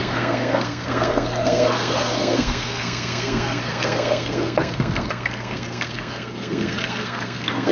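Chicken stock pouring from a carton into a hot roux in a skillet: a steady trickling splash as the spatula works the thick mixture. A single sharp tap comes a little under five seconds in.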